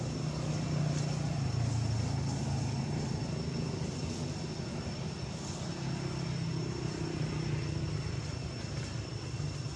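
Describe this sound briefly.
A steady, low engine drone that wavers slightly in pitch, with a faint constant high tone above it.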